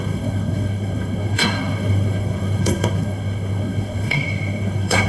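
A metal spoon clinking against a glass bowl and a small ceramic ramekin as salsa is spooned from one into the other: about six sharp separate clinks, a couple of them ringing briefly.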